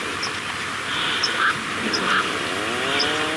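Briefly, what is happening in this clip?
Atlantic puffins giving low, drawn-out calls, three in all.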